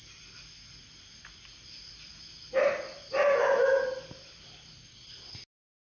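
Yellow Labrador barking twice about two and a half seconds in, the second bark drawn out and falling in pitch, over a steady high chirring of crickets. The sound cuts off suddenly near the end.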